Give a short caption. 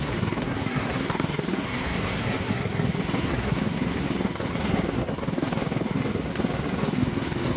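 V-22 Osprey tiltrotor hovering and settling onto a flight deck with its rotors tilted up: a steady rotor thrum with a faint high turbine whine above it.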